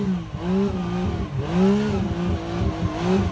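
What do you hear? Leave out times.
Side-by-side UTV engine heard from inside the cab.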